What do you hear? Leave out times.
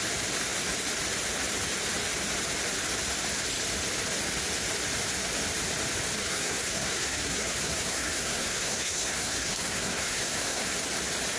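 Steady rush of flowing water from a waterfall and shallow stream.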